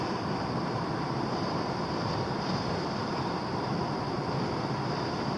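Steady road and engine noise heard from inside the cabin of a moving car.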